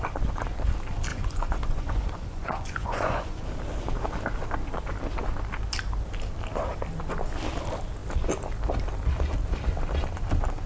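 Close-miked chewing and wet mouth sounds of rice and dal eaten by hand, with soft squelches as fingers mix rice into runny dal and scattered small clicks.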